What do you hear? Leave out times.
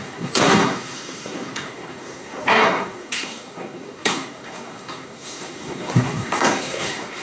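A few separate thuds and knocks.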